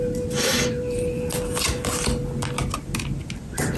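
Tarot cards being drawn and laid down on a table: a soft sliding rustle about a second in, then a handful of light clicks and taps, the sharpest near the end. A faint steady hum sits underneath.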